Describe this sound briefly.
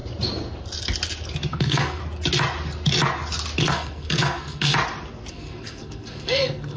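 Chef's knife chopping through a bundle of celery stalks onto a wooden cutting board.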